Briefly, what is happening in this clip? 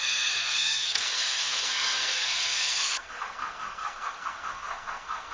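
Angle grinder cutting into steel.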